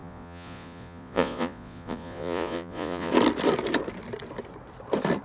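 A toy car dropped into a plastic tub and knocking against the other toy cars in it: a few sharp knocks with a short stretch of rattling and rustling between them.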